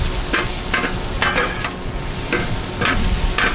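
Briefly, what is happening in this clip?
Food frying and sizzling in a hot pan while it is stir-fried, a metal spatula clanking and scraping against the pan in sharp, irregular strikes, over a steady low hum.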